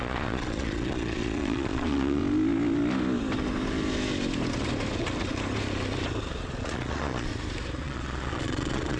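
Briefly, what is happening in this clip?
Single-cylinder two-stroke engine of a KTM 300 SX motocross bike being ridden, its pitch rising and falling again and again as the throttle is opened and closed.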